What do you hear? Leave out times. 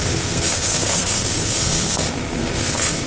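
Cotton balls rubbing machine oil into printed bond paper on a hard tabletop, a continuous scratchy rubbing as the oil soaks in and turns the paper translucent.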